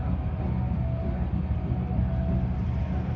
neoscenes: sidewalk with girl and guy talking
AZ, USA, 16 July 2011